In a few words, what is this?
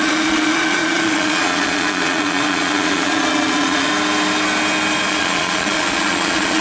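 meat grinder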